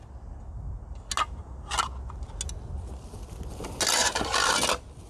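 A few light clinks of steel armour plates being handled, then about a second of loud crinkling and scraping of plastic and cardboard packaging about four seconds in.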